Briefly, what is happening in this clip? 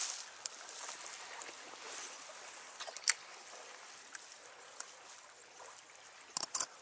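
River water flowing with a faint, steady rushing.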